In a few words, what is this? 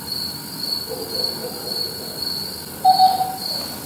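cricket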